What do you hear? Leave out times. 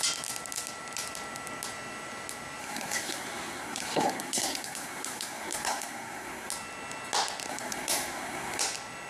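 Wood fire crackling in a BioLite wood stove, with irregular sharp pops, some louder and in quick clusters, over a steady hiss and faint high whine.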